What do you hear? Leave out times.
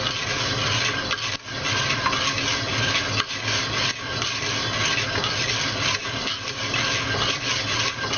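Coffee beans being stirred in a clay roasting pot: a steady, dense rattle and scrape of beans against the ceramic as they are kept moving over the heat.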